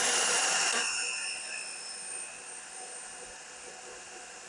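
Drill press driving a home-made cylinder-boring tool, running with a high whine. A sharp click comes about half a second in, then the whine fades and drops slightly in pitch as the machine winds down to a low steady hiss.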